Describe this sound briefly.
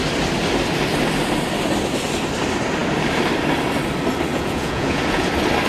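Union Pacific coal train's hopper cars rolling past close by: a steady loud rumble and clatter of steel wheels on rail, with clicks as the wheels cross rail joints.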